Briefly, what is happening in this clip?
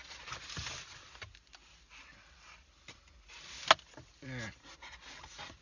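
Close-up chewing of pizza, with irregular wet mouth clicks and smacks, along with rustling and scraping of a cardboard pizza box being handled.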